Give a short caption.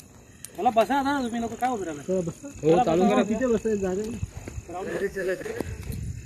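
People's voices.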